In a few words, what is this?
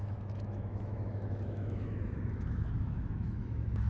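boat motor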